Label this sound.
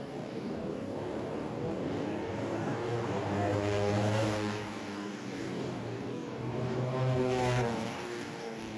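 motorcycle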